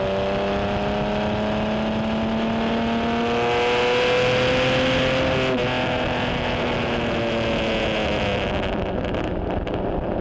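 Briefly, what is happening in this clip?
Racing HW Alta-Jaguar's Jaguar straight-six engine under load, heard from the open cockpit. Its note climbs, eases off and climbs again several times as the driver accelerates, lifts and changes gear, with wind rushing past, loudest during the fastest stretches.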